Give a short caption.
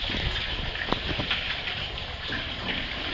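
Cave stream water rushing and splashing around a caver wading through a flooded passage, steady, with a few short bumps.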